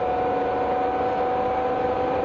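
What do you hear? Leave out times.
MCW Metrobus double-decker bus under way, its Gardner diesel engine running, with a prominent differential whine.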